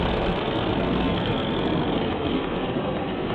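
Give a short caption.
A Multiplex Cularis RC plane's electric motor and propeller in flight, heard from the onboard camera under heavy wind rush.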